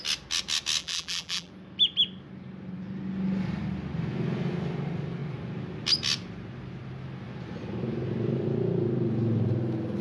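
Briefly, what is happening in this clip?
Ashy drongo calling: a quick run of about nine sharp, high notes, a couple more just after.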